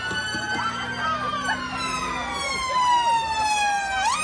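Police car siren on a Ford Mondeo Estate, wailing: a long tone that falls slowly in pitch for about four seconds, then sweeps quickly back up near the end.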